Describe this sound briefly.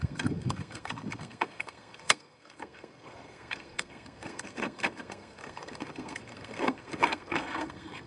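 Hands working a plastic trim piece into place, with scattered clicks, knocks and rattles of plastic and small hardware.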